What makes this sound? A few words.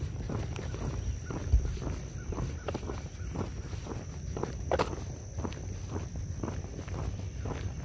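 footsteps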